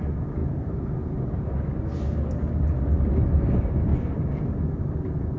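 Steady low rumble of a car's engine and road noise heard from inside the cabin as the car rolls slowly forward.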